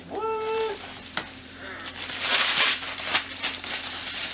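Gift-wrapping paper being ripped and crinkled off a large cardboard toy box, in crackling bursts with a few sharp clicks. Near the start there is a short, high-pitched vocal sound.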